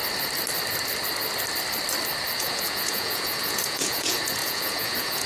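Insects trilling steadily in the night, with a couple of sharp pops from the bonfire's glowing embers about four seconds in.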